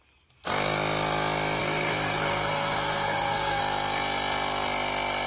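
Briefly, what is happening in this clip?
Portable electric tyre inflator (small air compressor) running steadily, pumping up a motorcycle's front tyre from about 30 psi toward 33–34 psi.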